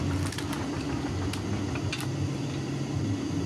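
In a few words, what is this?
engine hum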